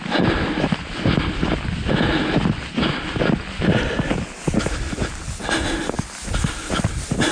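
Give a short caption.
A runner's footsteps on a snowy trail in a quick, steady rhythm, with his breathing.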